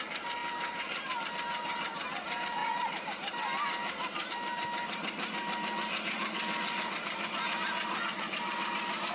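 Old diesel locomotive engine chugging as it hauls a train of coaches slowly away. A high beep repeats on and off throughout, with a few bird chirps.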